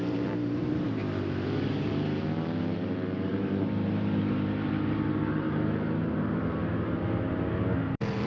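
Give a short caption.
Drag cars launching from the line at full throttle. The engines climb steeply in pitch and drop back at each gear change as the cars run down the strip.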